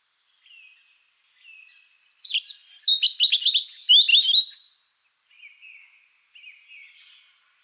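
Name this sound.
bird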